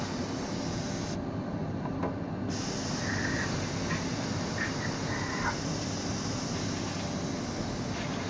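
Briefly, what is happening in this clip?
Biesse Rover A CNC machining centre running, heard from inside its enclosure: a loud, steady machine noise.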